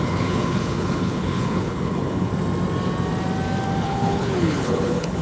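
Stock brushless electric motor and propeller of an RC foam plane whining in flight. Its pitch slides slowly down, then drops more steeply about three-quarters of the way through. A short sharp click comes near the end.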